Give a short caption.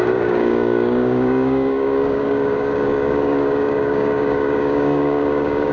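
Yamaha RD400's two-stroke parallel-twin engine running while the bike is ridden.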